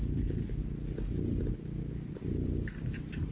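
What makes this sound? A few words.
cat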